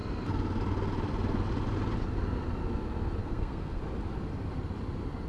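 Motorcycle engine running steadily while riding along a paved road, heard from the rider's seat with road and wind noise.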